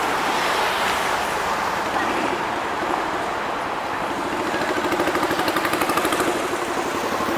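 City street traffic at a busy intersection: cars passing, with a nearby vehicle engine adding a rapid even pulse from about four and a half seconds in.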